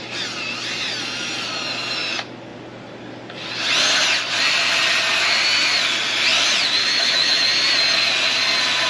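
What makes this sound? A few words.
hole saw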